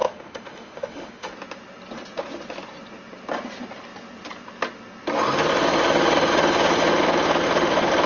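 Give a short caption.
Electric domestic sewing machine stitching a seam in two runs.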